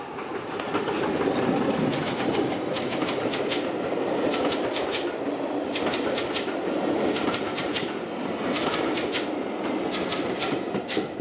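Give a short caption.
Steam train.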